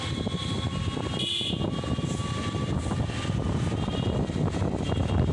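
Motorcycle riding through road traffic, heard from the back of the bike: a steady low rumble of engine and wind on the microphone, with a brief high-pitched sound about one and a half seconds in.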